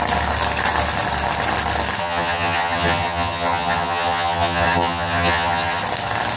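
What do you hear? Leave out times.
Cut cabbage, carrot and paneer sizzling steadily in oil in a non-stick kadai, with small crackles now and then.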